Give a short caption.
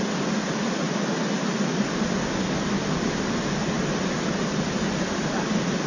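Flowing river water rushing with a steady, even noise that does not change.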